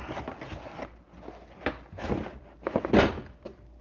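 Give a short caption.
Molded paper-pulp packaging being pulled out of a cardboard box: scraping and rustling with a few dull knocks.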